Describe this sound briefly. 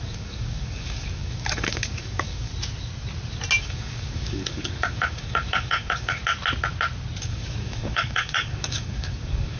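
Cleaver chopping rapidly on a round wooden chopping block, mincing meat, in runs of quick, evenly spaced strikes with short pauses between.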